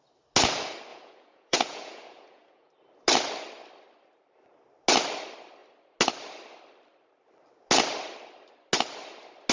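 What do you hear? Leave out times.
Handgun shots, about two dozen, each report trailing off in a long echo.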